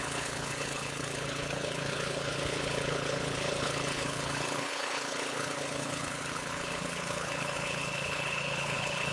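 Troy-Bilt Pony rear-tine tiller's single-cylinder engine running at a steady idle.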